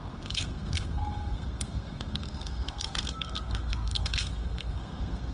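Cooked mud crab shell being cracked and picked apart by hand: a string of sharp, irregular cracks and crunches, thickest and loudest between about three and four and a half seconds in.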